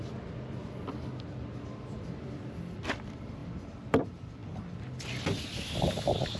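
A couple of sharp knocks from a knife and fish frames being handled at a fish-cleaning table over a steady low hum. Then, after a cut, a wheelbarrow wheel knocks over wooden dock boards several times, with wind on the microphone.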